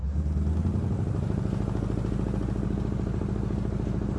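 The engine of a 1963 Chevrolet Impala SS running steadily as the car drives slowly, heard from inside the cabin. It runs evenly with no backfiring, newly tuned with its spark plugs gapped at .035 and the timing set just above the mark.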